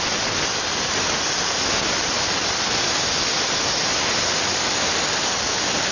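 60C plasma cutter with built-in air compressor cutting stainless steel sheet: a loud, steady hiss of the plasma arc and air jet, unbroken throughout.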